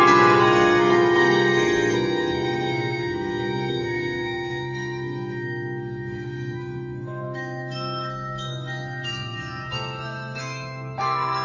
Bruxelles, Belgique - Brussels carillon
Gilles Lerouge, playing at the Brussels carillon on the Christmas Day. He's a player coming from Saint-Amand les Eaux in France.
Big thanks to Pierre Capelle and Thibaut Boudart welcoming me in the tower.